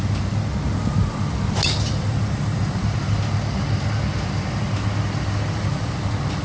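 A golf driver strikes a ball off the tee once, about one and a half seconds in: a single sharp crack with a short ring. A steady low rumble runs underneath.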